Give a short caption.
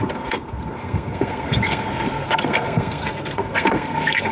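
Hands working a speedometer cable and hoses through a car's engine bay: rubbing and rustling, with several sharp clicks and knocks.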